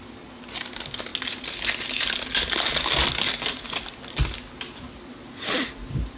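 Foil wrapper of a 2020 Topps Museum Collection baseball card pack torn open and crinkled by hand. The crackling starts about a second in and lasts a few seconds, then a soft rustle as the cards are slid out near the end.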